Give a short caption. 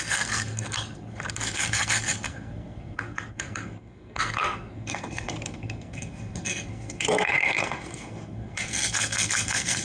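Plastic toy fruits and vegetables handled and pulled apart at their hook-and-loop joins: bouts of ripping rasps made of rapid clicks, between separate knocks of hard plastic.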